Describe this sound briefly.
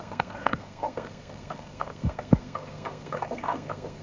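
Irregular clicks and knocks over a faint steady hum.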